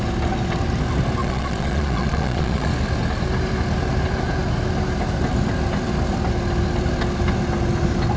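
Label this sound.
bulldozer engine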